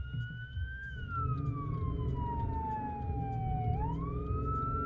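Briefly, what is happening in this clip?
Emergency vehicle siren sounding a slow wail.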